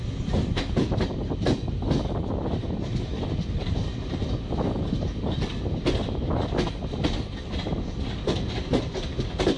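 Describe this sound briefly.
Passenger train running on board, heard from inside the coach: a steady rumble with a rapid, irregular clatter of wheels over rail joints and points.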